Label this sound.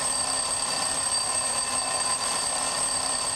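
alarm clock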